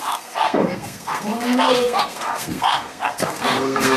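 Two or three short animal calls in a barn, one about one and a half seconds in and another near the end, with footsteps and rustling in straw between them.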